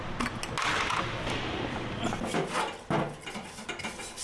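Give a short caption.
Workshop work sounds.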